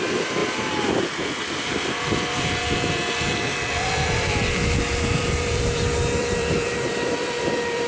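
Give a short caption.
Radio-controlled model airplanes flying overhead, their motors and propellers running with a pitch that rises and falls as they throttle and pass by.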